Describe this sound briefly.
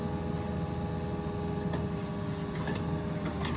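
Komatsu PC40 mini excavator's diesel engine running steadily under hydraulic load as its bucket spreads wet concrete.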